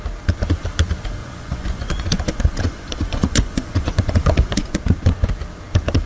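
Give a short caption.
Fast typing on a computer keyboard.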